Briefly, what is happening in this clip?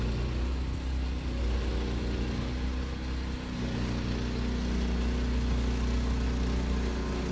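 Snow blower's small gas engine running steadily as it throws snow.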